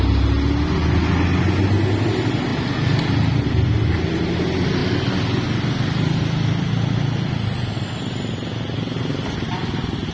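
A large bus's diesel engine running as the bus passes close by and pulls away, its sound slowly fading. Motorcycle engines follow as motorbikes ride past.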